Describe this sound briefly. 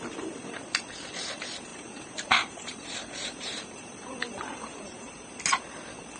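Close-up eating sounds of spicy instant noodles: scattered short wet mouth clicks and smacks while chewing and slurping, over a steady faint hiss.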